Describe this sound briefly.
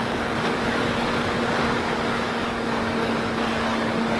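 Beta 1400 radio-controlled plane's motor and propeller droning steadily, with loud wind rush over the onboard camera.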